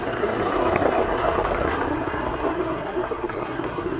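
Steady running hum of a Volvo electric power steering pump in the engine bay, over a 2.0 TDI common-rail diesel idling.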